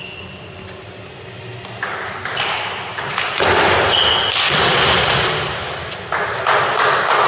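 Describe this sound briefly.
Table tennis rally: the ball strikes paddles and the table in a string of sharp clicks, with two brief ringing pings.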